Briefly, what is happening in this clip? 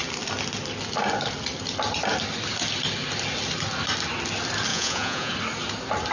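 Egg frying in oil in a pan, sizzling steadily, with frequent scrapes and taps of metal chopsticks against the pan as the egg is pushed and folded over.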